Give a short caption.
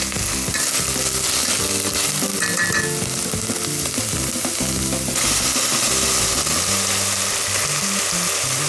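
Chopped onions and carrots frying in oil in a steel pot, sizzling steadily as they are stirred with tomato paste and chopped tomatoes.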